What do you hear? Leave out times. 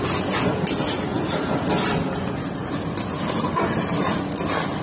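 Spatula stirring and scraping thick masala around a metal kadai in repeated short strokes, over the sizzle of the masala frying in oil. This is the bhuna stage, the masala being fried until the oil separates.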